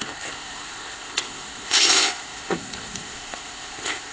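Small metal gun parts set down on a workbench: a short, loud clatter about two seconds in, then a sharp click and a few faint ticks of parts being handled.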